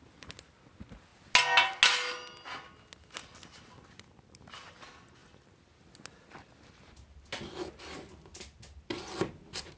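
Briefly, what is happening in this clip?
Camp cooking clatter: a knife cutting potatoes into wedges on a plastic cutting board, among clicks and clinks of cookware.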